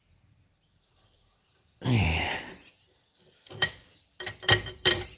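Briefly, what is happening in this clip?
Bursts of metallic clanking and ringing, about six clusters with pauses between, as a freed-up Lister three-cylinder diesel engine is turned over, its crank, rockers and push rods moving again after being seized.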